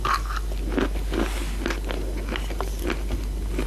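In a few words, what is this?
chalk eating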